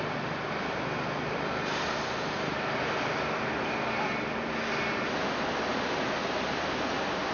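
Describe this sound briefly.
Steady rumble and hiss aboard a large passenger car ferry under way, with faint steady hum from its engines and ventilation.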